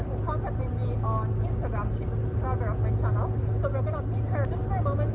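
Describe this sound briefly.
A woman talking over the steady low drone of a ferry's engines, heard inside the passenger cabin.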